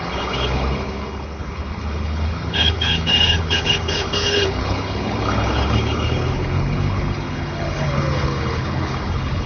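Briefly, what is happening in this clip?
Vintage tractors driving past with a low engine drone.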